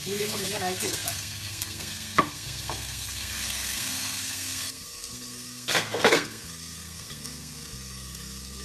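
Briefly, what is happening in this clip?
Chicken and freshly added vegetables sizzling in a frying pan on a gas burner.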